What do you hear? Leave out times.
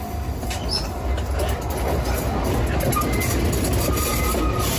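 Enoden Line electric train passing close by.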